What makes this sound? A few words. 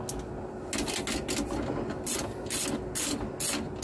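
metal handling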